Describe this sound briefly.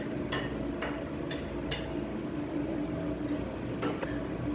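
Scattered clinks and taps of metal tongs on a tabletop grill, chopsticks and dishes, over a steady low background hum.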